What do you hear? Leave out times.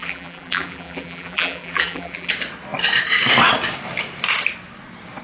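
Metal spoon clinking and scraping on a ceramic plate while scooping up food: scattered light taps, with a couple of longer scrapes.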